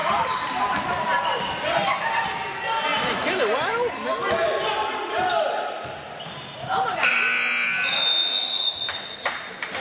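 Basketball game in a gymnasium: sneaker squeaks, a ball bouncing and players' voices, then a scoreboard buzzer sounds for about two seconds, starting about seven seconds in, with the game clock at zero.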